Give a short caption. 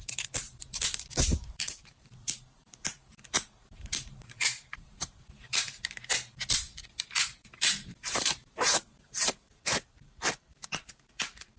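Small plastic building bricks being clicked and pressed together by hand.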